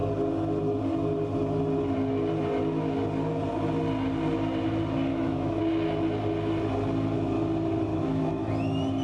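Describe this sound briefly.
A live band playing a dark, droning ambient passage of sustained low tones and chords.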